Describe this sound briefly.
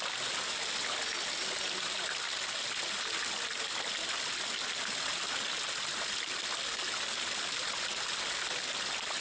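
Water from the Fontana del Pantheon's spouts splashing and trickling steadily into its marble basin.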